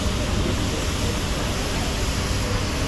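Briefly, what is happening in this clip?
Scallops and shrimp sizzling on a hot teppanyaki griddle: a loud, steady hiss as steam rises off the cooking surface.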